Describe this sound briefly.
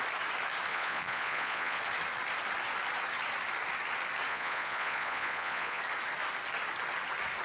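Large audience applauding without a break, a long ovation.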